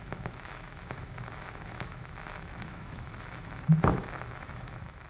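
Vinyl record surface noise from a stylus riding the groove: a steady hiss with scattered crackles and clicks, one louder pop about three and a half seconds in. It fades away at the end.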